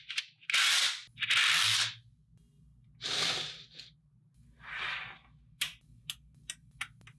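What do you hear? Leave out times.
Small magnetic balls clicking sharply as they snap together, one by one and in quick runs, with longer rattling swishes as clusters of balls are shifted and rolled against each other. A low steady hum runs underneath.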